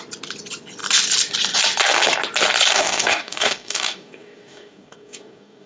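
Foil wrapper of a trading card pack crinkling and tearing as it is ripped open, in a run of quick rustling rips over about four seconds that stops well before the end.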